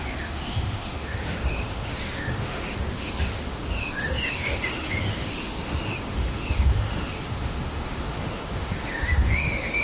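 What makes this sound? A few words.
bird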